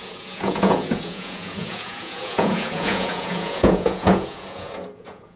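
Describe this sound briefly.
Tap water running into a stainless steel sink while a glass and a metal colander are rinsed, with dishes knocking.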